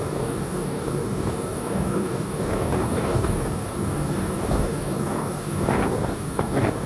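Wind buffeting a bicycle-mounted front camera's microphone while riding on the road, a steady low rumble of noise, with a few short knocks or rattles about five and a half to six and a half seconds in.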